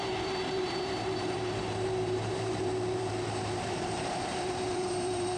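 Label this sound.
jet engine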